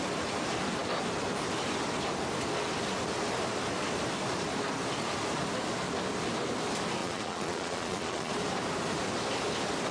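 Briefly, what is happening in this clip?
Potato brush washer running: a steady rushing of water and potatoes tumbling over the rotating brush rollers, with a faint steady hum.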